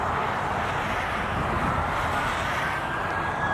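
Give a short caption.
Emergency sirens of a fire department aerial ladder truck and a police SUV, wailing up and down out of step with each other and growing louder as they approach, over steady highway traffic noise and wind.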